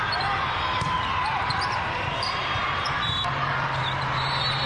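Volleyball hall during a rally: sneakers squeak in short chirps on the sport court and the ball is struck a few times, over a steady wash of many voices echoing through the large hall. A low steady hum comes in about halfway through.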